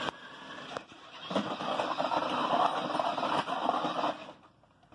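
Tyco Big Bad Kong RC monster truck's battery-powered electric motor and gearbox running in bursts as it drives over concrete. It is loud from about one and a half seconds in, stops about four and a half seconds in, and gives one short burst again at the very end.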